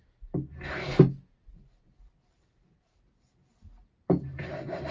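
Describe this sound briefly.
Hand plane shaving wood in six short strokes, two groups of three with a pause between, taking the edges down flush with thin cherry-veneer plywood.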